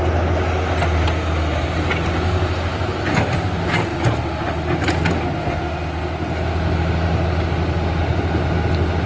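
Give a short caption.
Radio-controlled toy excavator running: a steady low motor hum with shifting mechanical whirring as it swings and works its arm, and a few sharp clicks.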